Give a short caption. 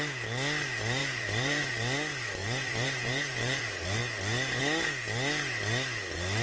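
A few knocks and handling noises.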